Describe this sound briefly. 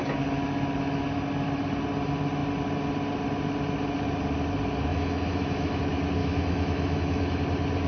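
Skiploader truck's engine running with its hydraulics raising the lifting arms.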